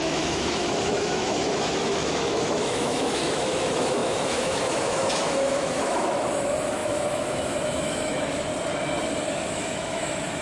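Prague metro train (81-71M) pulling out of the station: a steadily rising electric motor whine over the rumble and clatter of wheels on rail, easing off slightly near the end.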